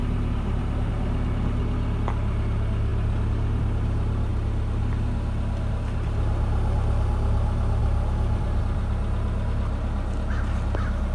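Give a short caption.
2009 Subaru Outback 2.5i's EJ25 flat-four running at a steady idle at the exhaust, shortly after a cold start.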